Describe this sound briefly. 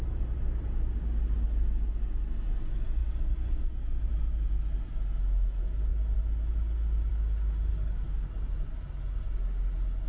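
A van driving on the road.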